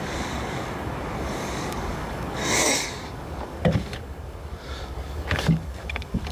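A person sniffing sharply through the nose about two and a half seconds in, followed by a few sharp clicks and knocks from hands working in a car trunk.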